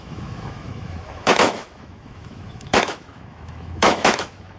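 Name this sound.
pistol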